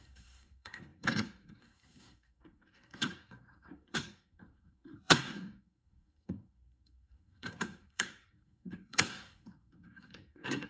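Fire-Lite by Honeywell dual-action manual fire alarm pull station being reset by hand: a series of sharp plastic clicks and clacks from its cover and handle, the loudest about five seconds in.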